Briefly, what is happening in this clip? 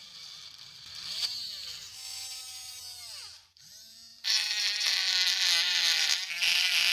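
Small hand-held DC motor drill whining, its pitch sagging and recovering under load as it bores into a small PVC block.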